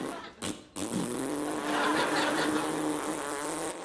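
A man making a long buzzing raspberry through pursed lips. It breaks off briefly about half a second in, then resumes as a steady drone held to the end.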